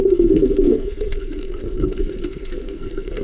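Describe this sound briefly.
Muffled underwater sound from a camera submerged beside a freediver.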